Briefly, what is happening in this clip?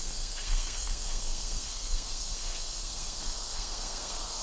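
Steady high-pitched chorus of singing insects such as crickets, an even shrill hum that holds without a break.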